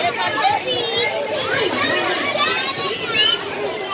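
Several children playing and calling out, their high voices overlapping with no clear words. Two higher, louder calls stand out, about a second in and again near the end.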